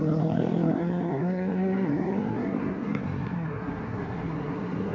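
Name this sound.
car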